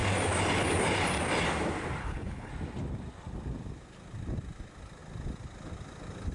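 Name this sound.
train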